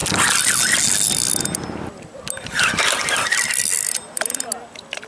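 Fishing reel ratcheting with dense, rapid clicks as line is worked against a hooked channel catfish. The clicking is loudest in the first two seconds, comes back about two and a half seconds in, and fades near the end.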